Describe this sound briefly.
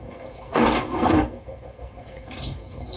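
A cardboard box being handled and set down.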